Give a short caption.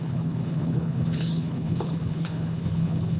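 A metal ladle scraping and stirring paneer curry in a hot frying pan and knocking against a small metal serving bowl as it is filled, with the food sizzling over a steady low hum.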